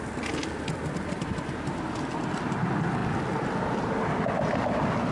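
Outdoor street background noise: a steady low rumble of traffic, with a few short chirps about four and a half seconds in.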